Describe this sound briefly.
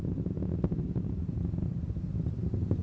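Distant low rumble of the Falcon 9 first stage's nine Merlin engines in powered ascent, with an irregular crackle, growing slightly louder.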